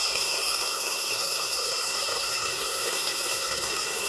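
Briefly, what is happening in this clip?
Corded electric chainsaw starting up and cutting steadily into the base of a tree trunk, its motor pitch holding even.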